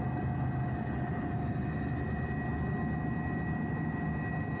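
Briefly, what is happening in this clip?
Aircraft engine running steadily.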